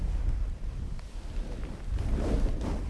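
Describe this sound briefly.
Snowboard riding through powder snow, with heavy wind buffeting the action camera's microphone throughout.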